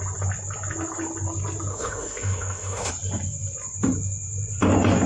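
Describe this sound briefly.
Crickets chirring steadily in a high, unbroken tone.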